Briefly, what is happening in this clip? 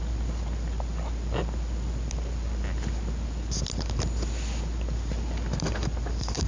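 Mother cat licking a newborn kitten clean.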